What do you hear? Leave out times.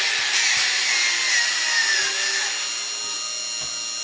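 Radio-controlled model Mack dump truck's electric drive motor and gearbox whining as it drives past.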